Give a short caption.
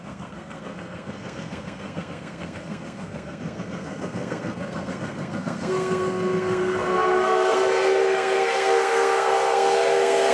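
JNR Class D51 steam locomotive No. 200 approaching under power, its exhaust beats growing steadily louder.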